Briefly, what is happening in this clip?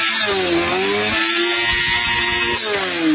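Sport motorcycle engine revved up and down several times.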